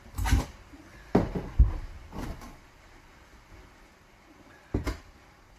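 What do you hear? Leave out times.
Knocks and clatters of a Simpson oven door's metal panels being handled and pulled apart against a wooden floor. A handful of separate knocks.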